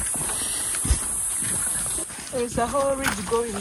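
Footsteps walking on a soft, sandy path, with scattered small knocks and one low thump about a second in; quiet voices start past halfway.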